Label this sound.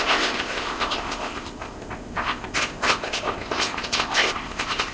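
stirring pot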